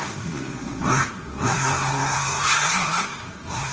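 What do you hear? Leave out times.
Small two-stroke gas engine of a 1/5-scale Maverick Blackout MT RC monster truck, fitted with a DDM Racing tuned pipe, revving up and down again and again as it drives, settling to a steady idle between bursts.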